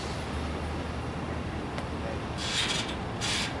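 Steady city street traffic noise with a low engine hum, broken by two short hissing bursts about three seconds in.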